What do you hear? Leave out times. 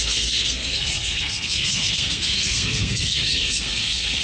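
Many birds chirping and chattering at once in a dense, continuous chorus of short high chirps.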